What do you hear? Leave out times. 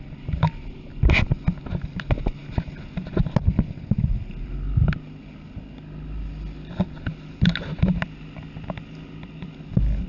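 Small speedboat's outboard motor running at speed, with water splashing against the hull and repeated knocks and rubbing from the camera being handled on its mount.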